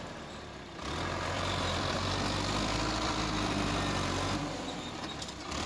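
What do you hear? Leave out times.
Sonalika All Rounder 55 tractor's diesel engine running under load in mud, its speed rising and falling several times as it works.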